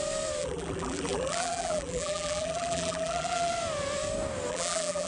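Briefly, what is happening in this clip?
Brushless electric motors and propellers of a 250-size FPV racing quadcopter, heard from its onboard camera: a steady high whine that keeps rising and falling with the throttle.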